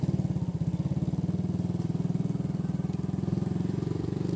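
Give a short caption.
Motorcycle engine running under way, a loud steady note with fast even pulses.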